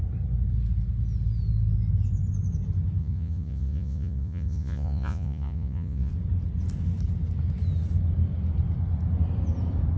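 Steady low outdoor rumble with a few short, falling bird chirps scattered through, and a few faint clicks in the middle.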